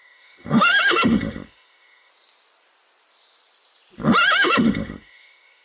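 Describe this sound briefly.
Horses whinnying.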